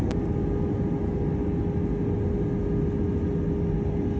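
Cabin noise of an Airbus A319 in flight during descent, heard at a window seat over the wing: a loud, steady roar of airflow and engines. A click comes about a third of a second in, followed by a steady hum that holds.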